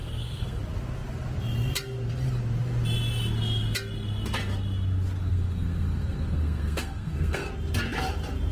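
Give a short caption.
Street traffic running past a roadside food stall.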